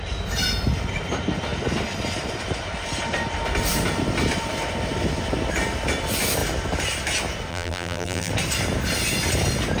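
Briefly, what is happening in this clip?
A train running along the track.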